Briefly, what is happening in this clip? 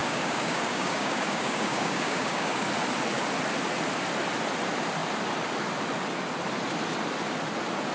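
Whitewater rapids of a fast mountain creek, heard close: a steady, even rushing of water.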